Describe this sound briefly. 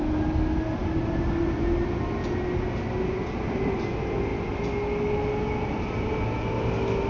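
Electric commuter train pulling away and gathering speed, heard from inside the car.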